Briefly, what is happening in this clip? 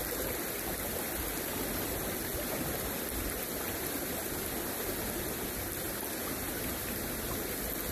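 Shallow river running over a stony bed: a steady rush and babble of water close to the microphone.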